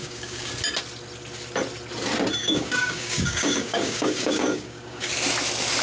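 A ceramic bowl and a steel fork clinking and knocking as they are set down on a table, a quick run of sharp clinks. Near the end, a plastic bag rustles.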